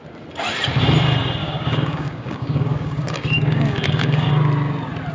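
A motor vehicle engine running close by. It comes in loudly about half a second in, then runs on steadily as a low rumble.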